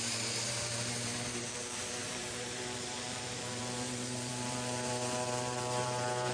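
Twin-engine turboprop plane taxiing with both propellers turning: a steady, evenly pitched drone with a high whine above it, fading a little near the end.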